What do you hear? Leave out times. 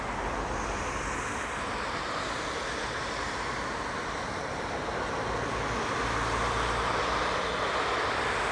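Airbus A380's four Rolls-Royce Trent 900 turbofans running at taxi power: a steady jet rumble and whine.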